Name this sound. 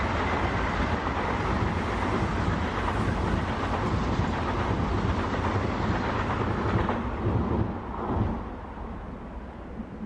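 diesel locomotive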